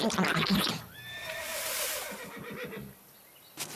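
A horse whinnying in a quick run of neighing pulses for about a second, then quiet with a few faint soft sounds.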